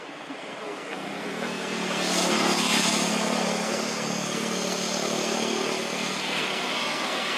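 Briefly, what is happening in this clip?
A motor engine passing nearby.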